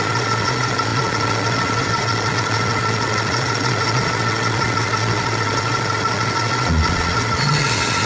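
VCR rewinding a VHS tape: a steady mechanical whir with fine, rapid ticking from the transport, and a short low thump about six and a half seconds in.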